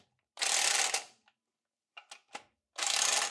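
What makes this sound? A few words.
impact gun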